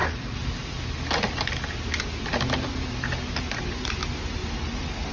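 Plastic alcohol markers clicking and clattering against each other and their plastic storage box as a hand sorts through them: one sharp click a little under half a second in is the loudest, followed by scattered lighter clicks, over a steady low hum.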